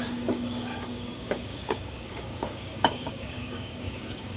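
Metal hand tools clinking and tapping against the engine's belt pulley and brackets during a drive-belt change: a handful of short, sharp clicks spread over a few seconds, the loudest about three seconds in, over a faint steady hum.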